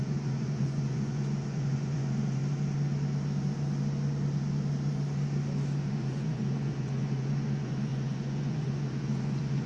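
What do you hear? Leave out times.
Jet airliner cabin noise heard from a window seat: the engines and rushing air give a steady low drone with a hiss over it, holding one level throughout.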